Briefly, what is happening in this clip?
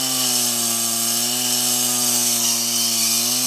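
Handheld electric diamond-blade cutter cutting into a prestressed spun-concrete pile: a steady motor whine over a grinding hiss.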